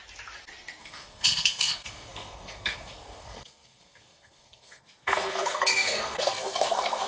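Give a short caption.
Glass, ceramic and metal items are set down around a bathtub: a run of sharp clinks and knocks, including a plate placed on a metal wire bath caddy.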